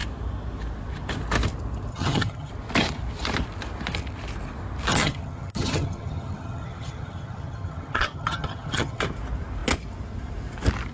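Irregular sharp clicks, scrapes and rustles as a pleated air filter is handled in the metal filter slot of a furnace, over a steady low rumble.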